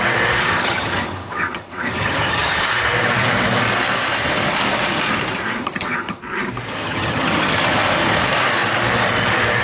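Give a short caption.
1948 American Flyer No. 350 Royal Blue S-gauge locomotive and its cars running around the track: a loud, steady motor hum and wheel rattle that briefly dips now and then, the engine running again after service.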